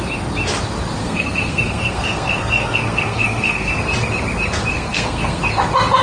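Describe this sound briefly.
Bird calls: a fast run of short, high chirps with a brief break.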